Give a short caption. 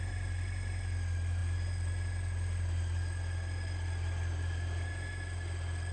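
Supercharged Porsche 928 V8 idling steadily, with a steady high whine over the low, even engine note. The engine is running really nice after the supercharger installation.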